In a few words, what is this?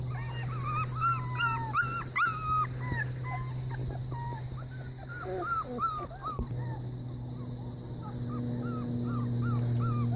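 puppy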